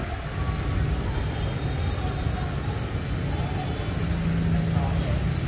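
Steady low rumble of city street traffic, with a low vehicle hum that swells briefly a little past the middle.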